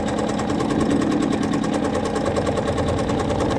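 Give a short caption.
Embroidery machine stitching steadily as it sews the backing fabric onto a quilt block in the hoop.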